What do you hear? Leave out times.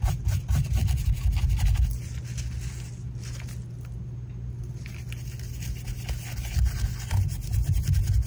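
Small brush scrubbing blue mica powder into the bubble-textured surface of a cured resin coaster, with quick rubbing strokes in spells broken by two short pauses.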